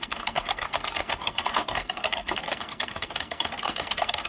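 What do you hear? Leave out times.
Fast typing on a computer keyboard: runs of rapid key clicks, broken by two short pauses.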